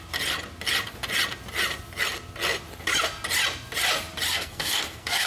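Hand file rasping along the edge of a forged steel horseshoe clamped in a vise, in steady back-and-forth strokes about two to three a second that grow louder toward the end: final clean-up filing of the shoe.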